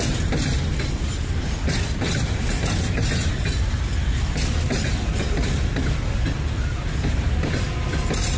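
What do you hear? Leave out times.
A long train of PKP Cargo open freight wagons rolling past close by: a steady low rumble with continuous clatter of the wheels over the rail joints.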